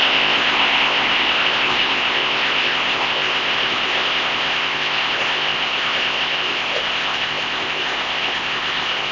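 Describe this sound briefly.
Steady rushing of river water: an even hiss that does not change, with no splashes or other distinct sounds standing out.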